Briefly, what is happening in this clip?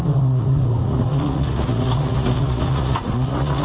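Rallycross car's engine heard from inside the cabin under racing load, revs held high for long stretches.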